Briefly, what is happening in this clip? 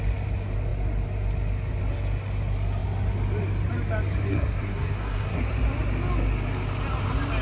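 A steady low engine drone throughout, with people's voices chattering in the background.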